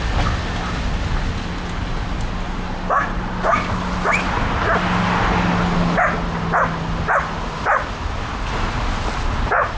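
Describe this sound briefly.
A dog barking in short, sharp barks.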